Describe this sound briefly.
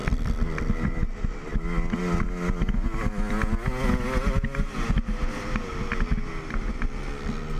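Yamaha dirt bike engine heard close up from onboard while racing. Its pitch climbs hard under acceleration and drops back again and again as the rider throttles up and eases off through the laps.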